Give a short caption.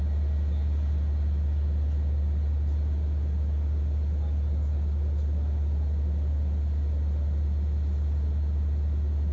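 A loud, steady low machine drone with a faint high whine that does not change at all.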